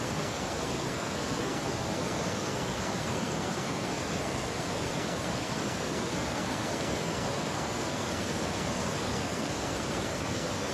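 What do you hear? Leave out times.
River water rushing over rapids and a low weir.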